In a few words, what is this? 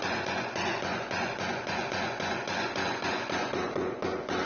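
rubber mallet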